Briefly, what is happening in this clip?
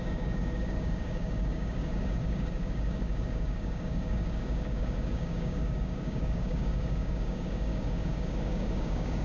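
Helicopter in flight, heard from inside the cabin: a loud, steady rotor and engine noise with a strong low rumble and a few steady high-pitched whines.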